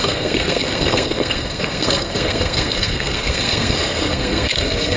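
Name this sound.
dirt bike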